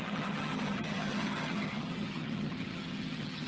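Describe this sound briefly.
Model railway trains running on the layout's track.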